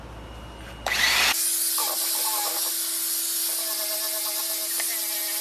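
Wagner Paint Eater, a corded electric abrasive-pad tool, spinning up about a second in and then running steadily with a whine and hiss as it buffs corrosion off a steel axle.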